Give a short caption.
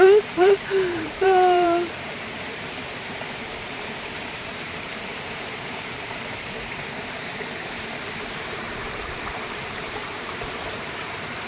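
A small woodland waterfall running steadily over rocks, its flow low after dry weather.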